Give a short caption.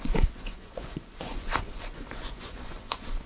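Horse being ridden: irregular low thuds of hooves with creaks and clicks of the saddle and bridle.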